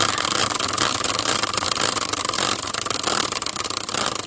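A prize wheel spinning on its stand, ticking rapidly. The ticks gradually grow quieter and further apart as the wheel slows down.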